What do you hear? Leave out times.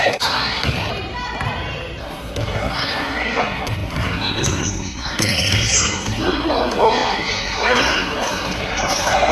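Basketball bouncing on a hardwood gym floor during play, a scatter of sharp impacts, with players' and spectators' voices echoing in a large gym.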